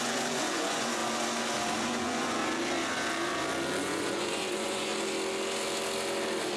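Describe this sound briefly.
Vintage gasser drag cars running at full throttle down a drag strip, the engine pitch climbing and stepping through gear changes.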